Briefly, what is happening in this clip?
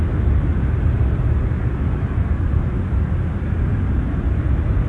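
Jet airliner's engines at takeoff thrust: a deep, steady rumble that fades gradually as the aircraft rolls away down the runway and climbs out.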